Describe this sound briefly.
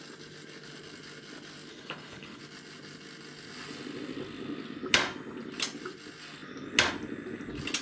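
Single-burner gas stove fed with biogas: a steady hiss of gas flowing.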